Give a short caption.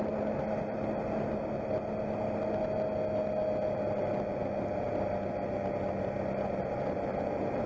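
Motorcycle engine running at a steady cruise, its pitch wavering only slightly, over a steady rush of wind and road noise on a wet road.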